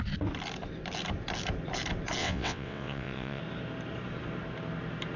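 Hand tools working a retaining clip or cover off the internals of an Audi 01E six-speed transmission, about eight sharp clicks and scrapes in quick succession over the first two and a half seconds, then only a faint tick or two.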